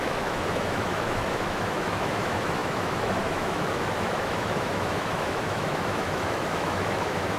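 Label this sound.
water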